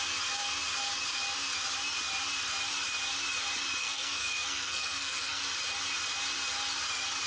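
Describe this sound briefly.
Electric drill running steadily with a fine-grit sanding disc pressed against floor tile: a high, even motor whine over a scratchy grinding hiss.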